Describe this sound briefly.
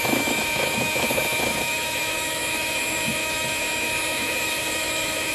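Small electric hand mixer running steadily at one speed, its beaters whipping an egg into creamed butter in a stainless steel bowl.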